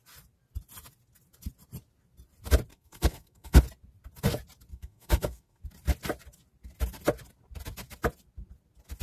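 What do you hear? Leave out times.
Kitchen knife cutting a peeled onion on a wooden cutting board.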